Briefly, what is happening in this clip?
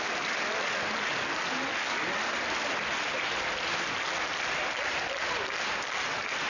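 Opera house audience applauding steadily, a dense wash of clapping.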